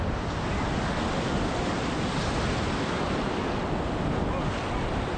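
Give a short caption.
Whitewater rapids of the South Fork Payette River at high water, rushing steadily around a raft, with wind noise on the microphone.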